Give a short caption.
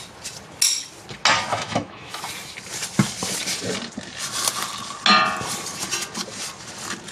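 Sharp metallic clinks and knocks of a breaker bar and 14 mm socket being worked on a seized stabilizer bushing bracket bolt. The socket is pulled off the bar's drive, turned a quarter turn and refitted, and the bolt is loosened a little at a time.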